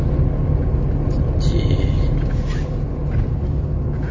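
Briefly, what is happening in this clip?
Steady low rumble of a car's engine and tyres, heard inside the cabin while driving on the road.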